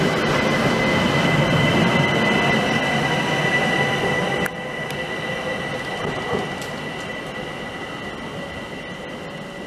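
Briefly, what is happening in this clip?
ÖBB class 4024 Talent electric multiple unit pulling out past on the adjacent track, its traction motors giving a steady high whine over wheel and running rumble.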